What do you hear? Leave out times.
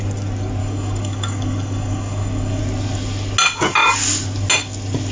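Beef, pork intestine and scrambled egg sizzling in a hot frying pan as they are stirred.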